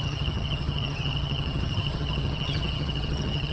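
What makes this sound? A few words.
insect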